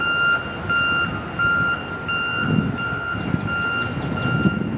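Back-up alarm on construction equipment beeping steadily, about three beeps every two seconds, over a low machinery rumble.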